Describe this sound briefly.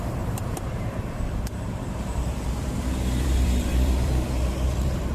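Road traffic noise, a steady rumble of passing vehicles.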